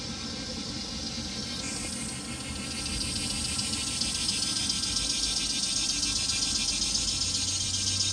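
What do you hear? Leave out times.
A motor running steadily.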